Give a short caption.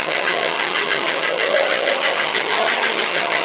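O-scale (1/43) model steam train running slowly.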